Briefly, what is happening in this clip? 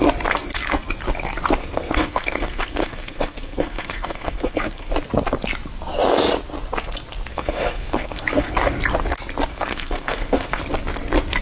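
Eating sounds: biting and chewing whole shrimp in a spicy red sauce.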